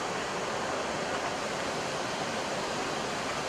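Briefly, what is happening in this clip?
Steady rushing noise on an Airbus A320 flight deck in flight: air streaming over the nose and windshield, together with the cockpit air-conditioning.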